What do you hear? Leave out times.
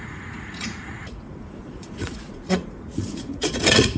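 Car jack being worked to lift an SUV.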